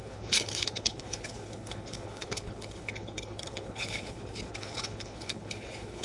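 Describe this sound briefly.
Small scissors snipping around a cardstock tag in many short cuts, a run of light clicks over a steady low hum.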